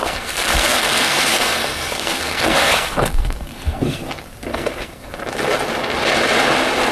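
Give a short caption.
Soapy car wash sponges squeezed and released in sudsy water: repeated wet squelching swells with crackling foam.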